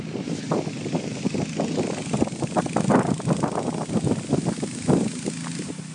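Honda HS80 snowblower engine running steadily under load while the machine chews through hard-packed plowed snow and throws it out the chute, with rapid irregular surges of noise as chunks of snow go through.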